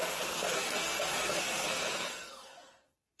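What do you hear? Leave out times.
Ninja Professional countertop blender running at full speed, blending a green smoothie of spinach, almond milk, dates and banana.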